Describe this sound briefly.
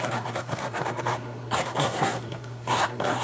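Bristle filbert brush scrubbing oil paint into stretched canvas: a soft, continuous rubbing made of many quick short strokes, over a low steady electrical hum.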